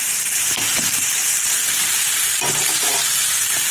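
Lamb chops sizzling steadily in butter in a frying pan, with fresh pats of butter melting in, broken by two sharp clicks, one under a second in and another about two seconds later.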